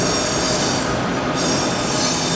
Rijeka, Croatia - train rijeka street